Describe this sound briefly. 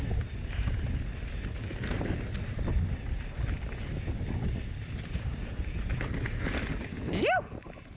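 Full-suspension mountain bike descending a dirt singletrack at speed: wind buffeting the microphone over a steady rumble of tyres on leaf-strewn hardpack, with frequent knocks and rattles from the bike over roots and bumps.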